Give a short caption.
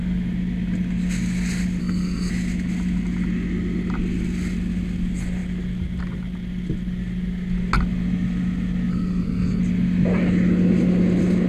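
An engine running steadily, a constant low drone with a humming tone.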